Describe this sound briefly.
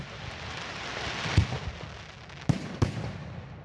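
Fireworks display: aerial shells bursting in a run of sharp bangs over a continuous crackle and low rumble.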